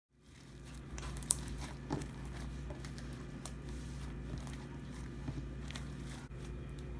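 Floam slime squished and kneaded by hand, its foam beads crackling and popping in irregular small clicks, starting under half a second in, with one sharper click near one and a half seconds in. A steady low hum underlies it.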